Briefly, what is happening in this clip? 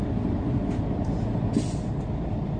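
Mercedes-Benz O530 Citaro Facelift city bus heard from inside the passenger cabin while driving at a steady speed: an even engine and road drone.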